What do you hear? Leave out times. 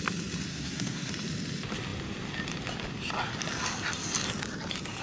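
Canister gas camping stove burning steadily under a small pan, with light clicks and taps of handling.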